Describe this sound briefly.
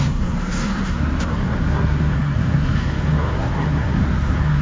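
A phone being handled.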